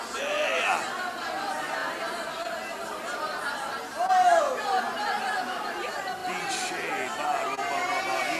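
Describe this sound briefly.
Many people praying aloud at once, their voices overlapping with no single voice leading.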